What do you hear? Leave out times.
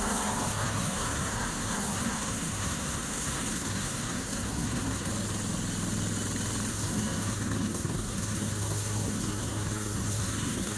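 HAL Dhruv twin-turbine helicopter hovering low and landing, its rotors beating steadily.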